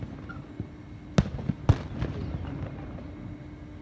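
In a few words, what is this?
fireworks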